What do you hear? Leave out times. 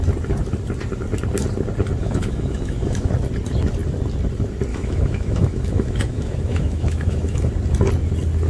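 Plastic Linksys wireless router burning.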